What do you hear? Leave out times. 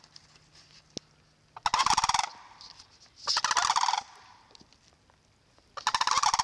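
Sandhill cranes calling.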